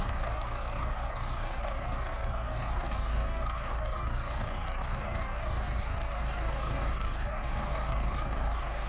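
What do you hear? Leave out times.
1976 Ford 5700 tractor's 3.8-litre four-cylinder diesel engine running loudly and steadily under load, pulling a two-furrow reversible plough through the soil.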